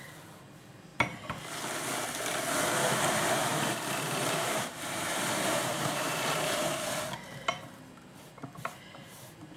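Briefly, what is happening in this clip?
Hand-cranked wooden drum carder turning as wool fleece is fed onto its wire-toothed drums: three spells of steady rasping whirr.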